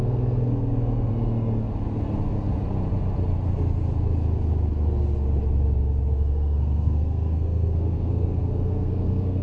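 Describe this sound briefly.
Triumph GT6 Mk2's two-litre straight-six engine pulling uphill, heard from inside the car.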